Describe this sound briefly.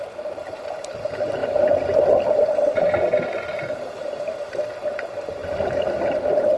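Scuba divers breathing through their regulators underwater.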